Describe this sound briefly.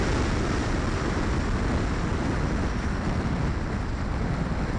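Air rushing over the onboard camera of a Plasma 2 hotliner, an electric RC glider, as it glides with the motor off.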